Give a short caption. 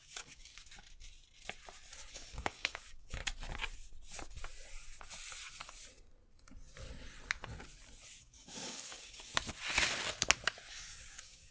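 A sheet of paper being folded and creased by hand: irregular rustling and crinkling, with sharp crackles as fingers press and run along the folds.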